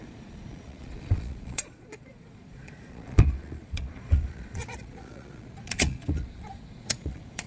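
Caulking gun pumping thick window-weld urethane from a cartridge into a broken door pull handle: irregular sharp clicks and soft knocks, roughly one a second, from the gun and the handled plastic trim.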